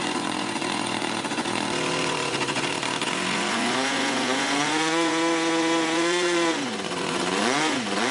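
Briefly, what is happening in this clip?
O.S. Wankel 49-PI model rotary glow engine running with its propeller turning: a steady, even note for most of the time.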